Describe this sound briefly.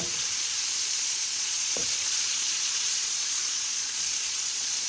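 Flour-coated chicken strips deep-frying in hot oil: a steady sizzle and bubbling, with a few light clicks now and then.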